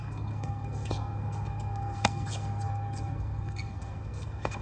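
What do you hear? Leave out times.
Tennis rally on a hard court: tennis balls struck by rackets and bouncing, a series of sharp pops.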